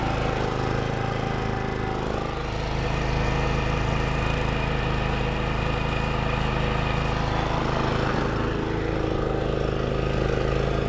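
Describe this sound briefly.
Exmark 21-inch commercial walk-behind mower's single-cylinder Kawasaki engine running steadily after starting.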